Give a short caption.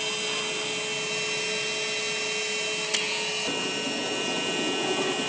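Stepper motors of a robotic-arm 3D printer humming and whining as the arm drives the print head. A steady hum with several high whining tones runs throughout.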